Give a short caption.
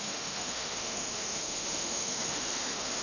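Small mountain waterfall pouring down a rock face and splashing onto a stone path close by: a steady, unbroken rush of falling water.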